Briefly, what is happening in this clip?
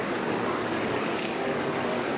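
Dirt late model race cars running at speed past the camera.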